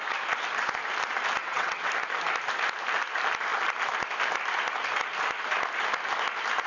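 Audience applauding: many hands clapping together, steady and fairly loud throughout.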